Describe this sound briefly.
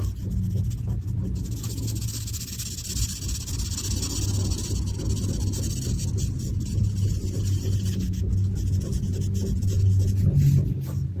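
Chisel-tip marker scratching and rubbing over paper as letters are filled in with back-and-forth strokes.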